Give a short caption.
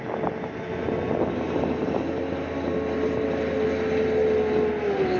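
An M270 MLRS tracked launcher running, with a whine that wavers up and down in pitch over the steady engine sound.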